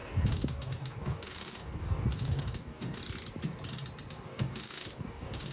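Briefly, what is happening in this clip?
Half-ton ratcheting come-along chain hoist worked by hand in a series of strokes, its pawl clicking rapidly on each stroke, as it lifts an inboard marine engine off its mounts.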